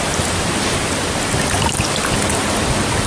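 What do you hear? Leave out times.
Steady rush of flowing water, with a few faint ticks here and there.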